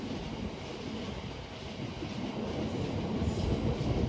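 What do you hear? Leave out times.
Freight locomotive sounding its two-tone horn: a short high note.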